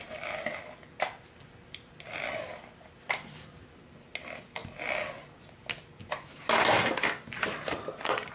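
Tape runner drawn along a sheet of cardstock in three short rasping strokes, with light clicks of paper and tool handling. A louder paper rustle comes about six and a half seconds in as the sheet is picked up and laid down.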